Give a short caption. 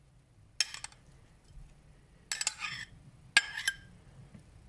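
Ceramic bowls clinking against the rim of a large salad bowl as chopped vegetables are tipped in: scattered sharp clinks, some single and some in quick clusters, with quiet gaps between.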